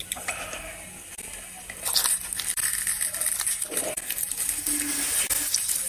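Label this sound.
bread tearing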